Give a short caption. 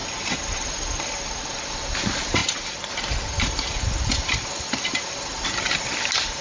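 Shovel digging into loose dry soil: scrapes and dull thuds with a few sharp knocks.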